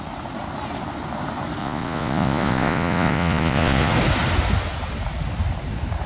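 Ocean surf breaking on a sandy beach: the wash of a wave swells to its loudest about halfway through, then recedes.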